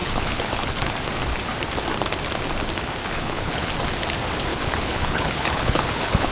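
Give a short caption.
Steady rain falling on an umbrella, with many sharp drop ticks over a constant hiss.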